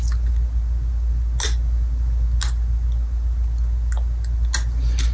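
Handful of light, sharp clicks spaced irregularly a second or so apart as paper stickers and planner pages are handled, over a steady low hum.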